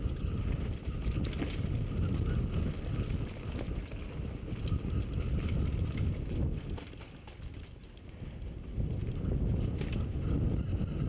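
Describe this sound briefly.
Wind rushing over the microphone of a camera on a mountain bike riding down a dirt forest trail, with tyre noise and scattered clicks and rattles from the bike over bumps.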